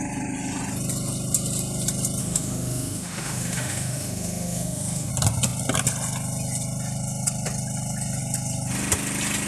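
Fishing boat's engine running steadily with a low hum, and a few sharp knocks of plastic fish crates being handled.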